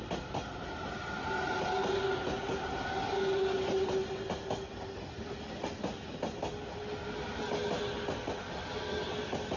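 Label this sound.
train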